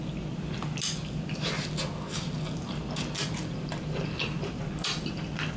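Close-up eating sounds: a person chewing a mouthful of curry turkey wing, with scattered soft clicks from the mouth and a wooden utensil against the plate. A steady low hum runs underneath.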